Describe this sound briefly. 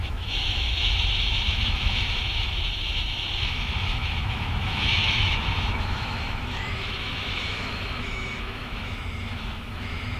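Wind rushing over the microphone in flight under a paraglider, swelling and easing.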